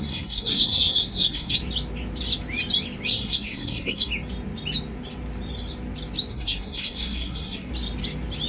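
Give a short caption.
Caged grey singing finch (grey singer) and canary singing: a long, near-unbroken run of fast, high twittering notes that sweep up and down, easing only briefly now and then.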